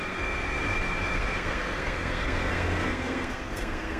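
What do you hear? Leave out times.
Honda CBR 250R's single-cylinder engine running steadily while the motorcycle is ridden.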